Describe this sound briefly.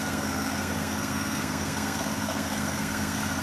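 Bottle flame-treating machine running: a steady motor hum and whine from its conveyor and spinning bottle holders over the hiss of its gas burners.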